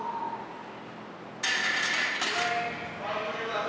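A loaded barbell is set back into the steel hooks of a squat rack: a sudden metallic clatter with the plates rattling, about one and a half seconds in, then a second clank and some ringing.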